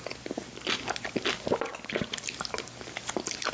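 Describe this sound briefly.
Close-up mouth sounds of someone biting and chewing crispy fried food (chicken nuggets and Cajun fries), with dense, irregular crunches throughout.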